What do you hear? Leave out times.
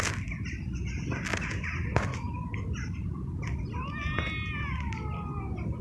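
Domestic cats crying faintly while mating.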